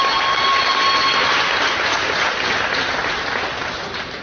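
Spectators applauding, a dense clatter of clapping that dies away over about four seconds. A steady high tone with overtones is held through the first second and a half.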